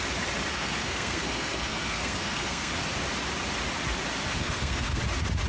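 Heavy thunderstorm rain pouring down in a steady, dense hiss. A low rumble comes in about four and a half seconds in.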